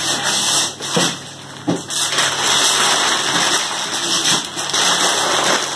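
Christmas wrapping paper being torn and crumpled by hand, a continuous crackling rustle with sharp rips.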